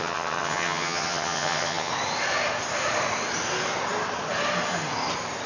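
Several electric RC off-road cars racing on a sports-hall floor: high motor whines rising and falling as they accelerate and slow, over a steady rush of tyre and drivetrain noise, echoing in the hall.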